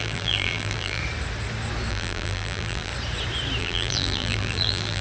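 Birds calling outdoors: two short down-slurred notes near the start and a quick run of chirps a little after three and a half seconds in, over a steady low rumble.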